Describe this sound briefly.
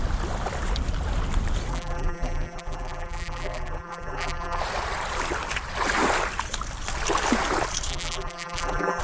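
Small waves washing onto a sandy shore, with a steady wind rumble on the microphone underneath.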